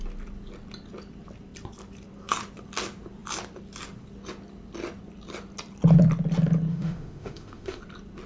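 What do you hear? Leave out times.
Close-miked chewing and crunching of steamed apple snail meat and raw leafy greens: many short, separate crisp crunches and mouth sounds.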